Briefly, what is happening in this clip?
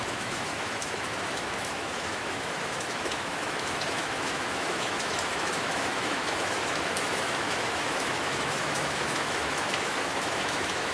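Steady rain falling, with many single drops ticking sharply close by.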